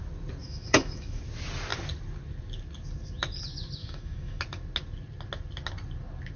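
Cat chewing and smacking on food from a small tin, a run of small wet clicks and smacks with one sharp click about half a second in, over a steady low background rumble.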